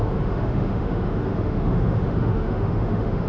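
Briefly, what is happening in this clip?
A car driving at a steady speed: even engine and tyre noise on the road.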